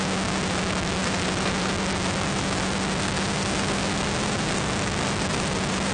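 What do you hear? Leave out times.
Small multirotor drone's electric motors and propellers humming at a steady pitch over a rush of noise.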